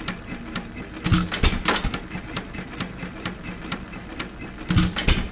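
United 2.5 HP hit-and-miss stationary engine running: it coasts with a steady clicking about four times a second and fires in two short bursts of louder strokes, one about a second in and one near the end.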